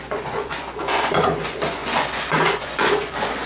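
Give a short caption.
Metal kitchen utensils and pans clattering and knocking irregularly as a toddler rummages through them.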